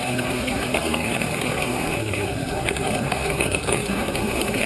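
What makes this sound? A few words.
ATV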